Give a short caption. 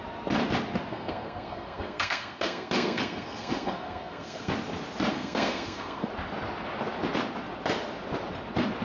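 Fireworks exploding.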